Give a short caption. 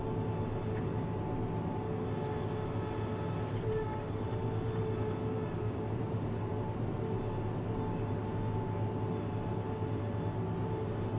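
New Holland tractor's diesel engine and front-mounted snowblower running steadily while throwing snow, heard from inside the cab.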